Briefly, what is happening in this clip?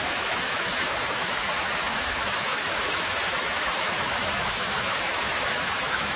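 Steady high-pitched chorus of insects.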